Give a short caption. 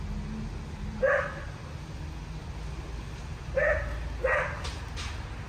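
A dog barking.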